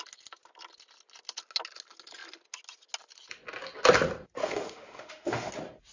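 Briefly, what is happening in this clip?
Unboxing noise: cardboard packaging and plastic wrap rustling and crinkling as a toy cauldron is handled and pulled from its box.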